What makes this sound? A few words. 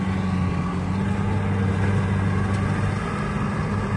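combine harvester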